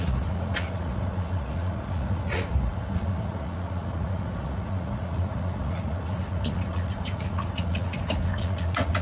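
Eggs being cracked into a wooden bowl: a few sharp taps, then a quicker run of light clicks in the last three seconds, over a steady low hum.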